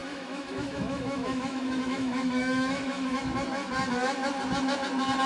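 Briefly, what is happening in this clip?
Motorcycle engine revved rhythmically on the throttle as it rides slowly up, its pitch rising and falling in quick waves.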